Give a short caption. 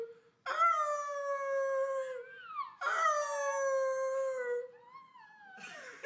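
A small dog howling along with a person's howls.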